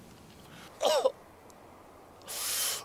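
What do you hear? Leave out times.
A man gasping and groaning, as if in pain. A few short strained sounds come first.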